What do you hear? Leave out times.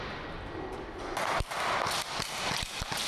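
Airsoft guns firing: sharp cracks, one at a time and in short irregular clusters, with the rustle of movement between them.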